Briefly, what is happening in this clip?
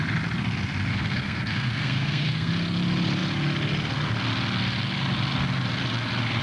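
Engines of several demolition derby cars running and revving together.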